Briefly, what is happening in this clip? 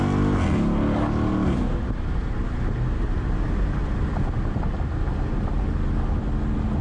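2019 Dodge Charger 392's 6.4-litre HEMI V8 and loud exhaust heard from inside the cabin while cruising, with a steady drone and road noise.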